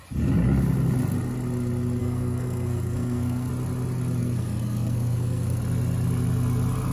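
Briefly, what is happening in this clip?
Two 2021 Ford F-150 Raptors' 3.5-litre twin-turbo V6 engines cold-started together.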